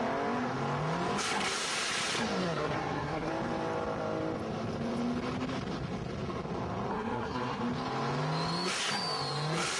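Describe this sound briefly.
Turbocharged Opel Ascona's engine revving hard, its pitch rising and falling again and again as it drifts, heard from on board. Several short bursts of hiss break in over the engine.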